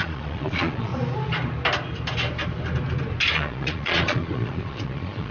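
Sharp clicks and taps of cable plugs being handled and pushed into the back panel of a desktop computer tower, with an Ethernet plug being fitted. There are about four, the loudest two a little past the middle, over a steady low hum.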